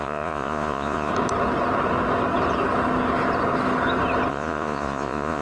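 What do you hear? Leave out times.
Wetland ambience: a steady background hum.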